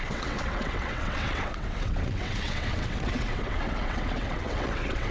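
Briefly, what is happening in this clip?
Wind buffeting the microphone while riding an electric mountain bike, with a steady rush of tyre and trail noise and a few short knocks from the bike over bumps.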